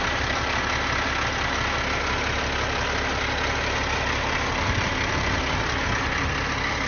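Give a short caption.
Renault 420 dCi tipper truck's diesel engine idling steadily, heard close to the engine bay.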